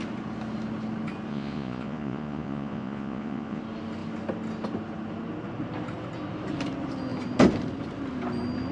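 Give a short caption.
Motorhome engine running steadily, its pitch shifting a few times as it is driven. A few sharp knocks or clicks.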